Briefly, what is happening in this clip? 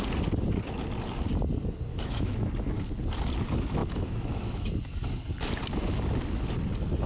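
Mountain bike descending a rough dirt trail, heard from an action camera worn by the rider: constant wind rushing over the microphone mixed with the rattle and clatter of the bike over rocks and ruts, rising and falling with the terrain.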